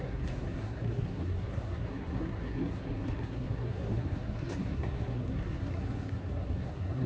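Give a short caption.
Safari bus engine running steadily with a low rumble, heard from inside the bus cabin, with passengers' voices now and then.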